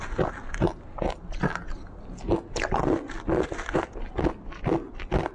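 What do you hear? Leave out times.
Chunks of purple-coloured ice being bitten and chewed, cracking between the teeth in runs of sharp crunches with short pauses between mouthfuls.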